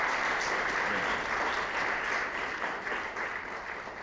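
Audience applauding: a dense patter of many hands clapping that slowly dies down in the second half.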